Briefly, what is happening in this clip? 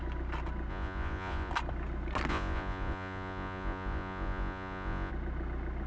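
Car engine idling steadily, heard from inside the cabin. Over it come scattered handling clicks and rustles from a cigarette-lighter socket adapter and its cable.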